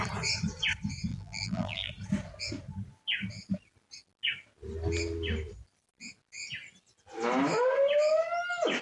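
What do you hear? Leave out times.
Small birds chirping on and off, faint.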